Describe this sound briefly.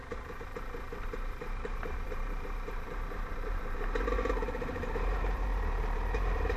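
Dirt bike engine running while ridden, heard close-up from the rider's helmet, with the revs rising and falling as the throttle opens and closes.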